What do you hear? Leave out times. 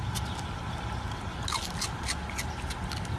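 Raccoon pawing at and picking up fruit-ring cereal from a hand: a run of sharp, irregular clicks and small crackles of the cereal pieces being handled, over a steady low rumble.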